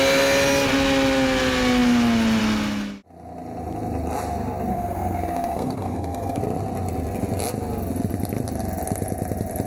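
Motorcycle engine heard from on board at road speed, its pitch falling as the throttle is rolled off; it cuts off abruptly about three seconds in. Then vintage motorcycle engines run across cobblestones with a rapid pulsing exhaust beat that grows busier near the end.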